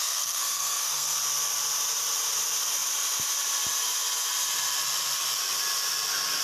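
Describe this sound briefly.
Angle grinder fitted with an abrasive disc running steadily against the flat of a rusty steel cleaver blade, sanding off the rust.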